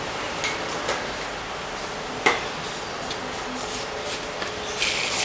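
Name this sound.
masking tape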